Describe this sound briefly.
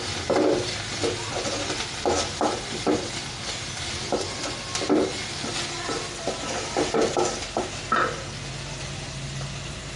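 Chopped onions and spice powders frying in oil in a metal kadai, sizzling steadily.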